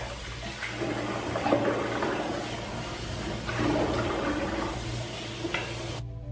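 Water running hard, a steady rush that stops abruptly a little over five and a half seconds in.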